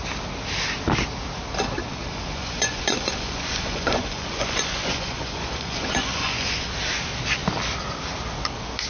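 Camp dishes and utensils clinking: about seven short, light knocks and clinks at uneven intervals, the sharpest near the end, over a steady low background.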